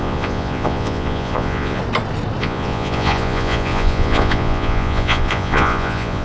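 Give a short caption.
Scattered light clicks and taps of a metal high-pressure fuel pump being handled and set into place on the engine, over a steady low background hiss.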